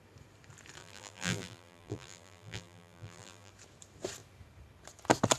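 Thick blue slime being pulled, stretched and squeezed by hand, with scattered sticky tearing and peeling sounds. A quick run of sharp crackling clicks comes near the end as it is squeezed in the fist.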